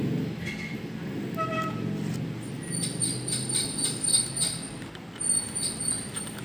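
Low steady background hum with faint handling noise while the cards are swapped in a talking flashcard reader, then a sharp click near the end as a card is pushed into the reader's slot.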